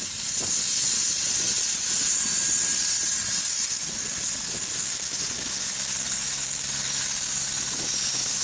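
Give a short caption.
Turbine helicopter running on the ground with its rotor turning: a steady high-pitched turbine whine over rotor and engine noise.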